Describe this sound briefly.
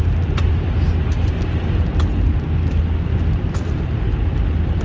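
Steady road noise heard from inside a moving car's cabin: a low, even drone of engine and tyres at cruising speed.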